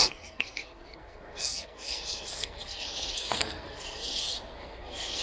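Fly line whooshing through the air on a final cast once, about a quarter second in. This is followed by faint, patchy rubbing and rustling of the line being handled and drawn in.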